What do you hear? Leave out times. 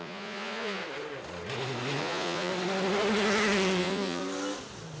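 World Rally Car engines, 1.6-litre turbocharged four-cylinders, driven flat out on gravel in several passes. Each engine note climbs and drops repeatedly through gear changes and lifts off the throttle, over the hiss of the tyres on gravel.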